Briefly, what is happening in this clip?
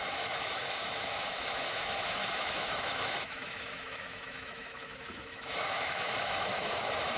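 A few clicks and knocks as the beverage-can model jet engine is handled.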